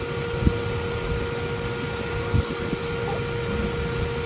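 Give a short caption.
Bee vacuum running with a steady whine while its hose sucks bees and comb out of an electrical box.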